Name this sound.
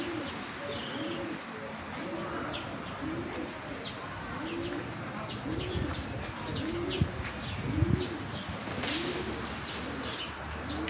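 pigeon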